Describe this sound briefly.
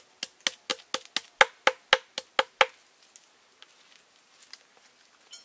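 Knife chopping on a cutting board.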